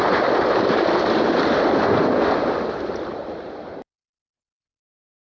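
Lake water rushing and splashing. It fades over its last second or so, then cuts off abruptly to dead silence about four seconds in.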